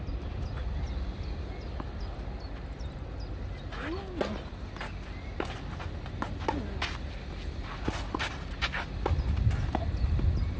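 Tennis ball struck by racquets and bouncing on a clay court during a rally: a string of sharp pocks starting about three and a half seconds in, roughly one a second, the first the loudest.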